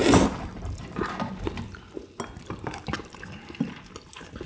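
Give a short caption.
Eating at a table of soy-sauce marinated crab and rice: spoons and chopsticks clink and scrape on ceramic bowls and plates amid wet sucking and chewing, with a few louder wet bursts now and then.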